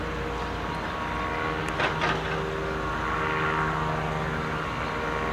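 A steady engine drone made of several steady tones, whose pitch shifts a little about one and a half seconds in, with a brief rasping noise at that point.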